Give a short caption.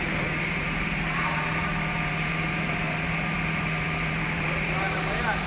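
S8 S468JP automatic edge banding machine running: a steady motor hum with an even hiss over it.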